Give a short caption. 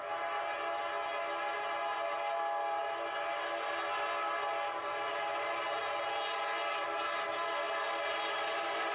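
Norfolk Southern diesel freight locomotive's multi-chime air horn blowing long blasts as the train approaches.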